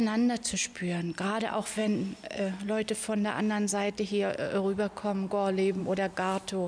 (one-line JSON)
{"title": "lenzen - frau heißler in der katharinenkirche", "date": "2009-08-08 21:12:00", "description": "Produktion: Deutschlandradio Kultur/Norddeutscher Rundfunk 2009", "latitude": "53.09", "longitude": "11.48", "altitude": "21", "timezone": "Europe/Berlin"}